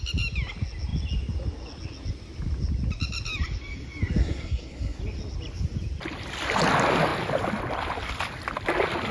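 Outdoor lakeside ambience: low wind rumble on the microphone, with a short high call, likely a bird, near the start and again about three seconds in. From about six seconds a louder rushing, splashy noise comes in for a few seconds, then fades.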